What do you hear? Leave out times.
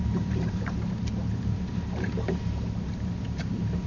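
A steady low hum aboard a small fishing boat, with light clicks and taps scattered through it as the line is let out from a baitcasting reel to drop a jigging spoon back to the bottom.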